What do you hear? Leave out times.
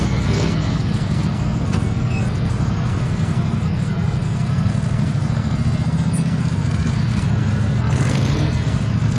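Small engines of modified lawn tractors running steadily at close range.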